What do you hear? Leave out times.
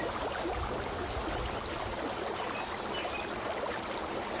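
Steady trickle of running water, with short high bird chirps and a few brief trills now and then.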